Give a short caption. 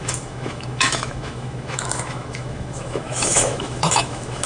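Metal spoon clinking and scraping against a ceramic rice bowl: a scatter of faint, light clinks.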